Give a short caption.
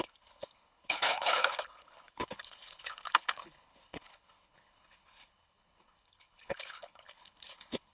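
Liquid pouring in four short bursts.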